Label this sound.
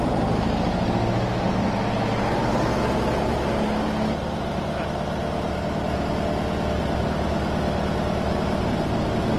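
car engine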